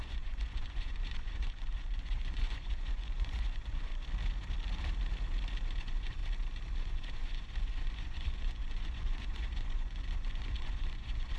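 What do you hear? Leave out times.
Motorcycle at steady cruising speed: a constant engine drone mixed with wind rushing over a helmet-mounted microphone, with no change in speed.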